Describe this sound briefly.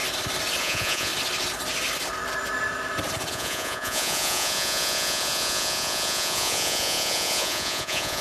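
Vacuum cleaner motor running steadily while a pet-hair brush scrubs the carpet of a car floor mat, loosening embedded dog hair.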